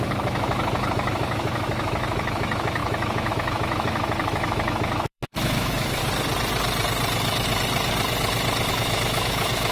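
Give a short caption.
Scania R500's 13-litre inline-six diesel idling steadily, heard close up in the open engine bay.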